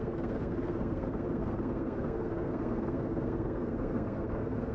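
Helicopter hovering close overhead during a sling-load lift: loud, steady rotor and engine noise with no let-up.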